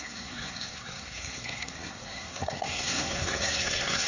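Water trickling and dripping along a rain gutter; the trickle grows louder and more splashy from about two and a half seconds in. Just before that come two short high squeaks.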